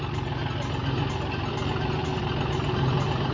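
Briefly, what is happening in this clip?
John Deere tractor's diesel engine running steadily, a low drone.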